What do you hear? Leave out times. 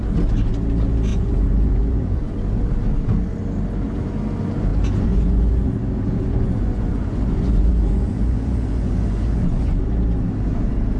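Kubota KX121-3 mini excavator's diesel engine running steadily as the machine works, with scattered short knocks.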